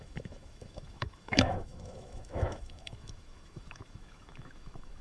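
Underwater water noise around the camera: muffled water movement and bubbling with small clicks, and two short surges of rushing water about one and a half and two and a half seconds in.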